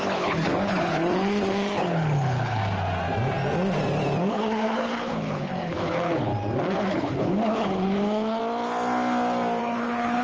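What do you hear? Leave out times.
Historic rally car engines at full throttle, pitch climbing and dropping again and again as the drivers work up and down the gears, with some tyre squeal. The sound changes abruptly a couple of times as it cuts from one car to the next.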